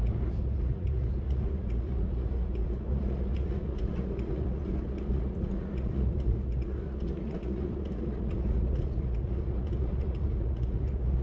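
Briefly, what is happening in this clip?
Steady city street and traffic noise heard from a moving bicycle, with wind rumbling over a GoPro's microphone.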